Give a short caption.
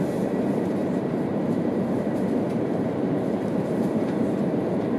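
Steady low rumble and hum inside a stationary E2 series Shinkansen car, with a few sharp clicks.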